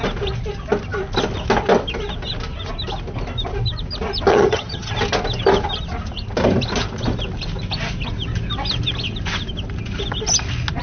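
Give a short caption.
A brood of baby chicks peeping continuously, many short high cheeps overlapping.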